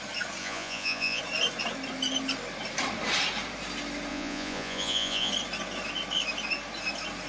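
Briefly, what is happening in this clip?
Steel crawler tracks of a bulldozer squealing over and over as it moves, over the low running of its diesel engine.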